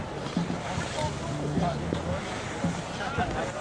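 Wind on the microphone with faint voices in the background, and two sharp knocks, one at the start and one about two seconds in.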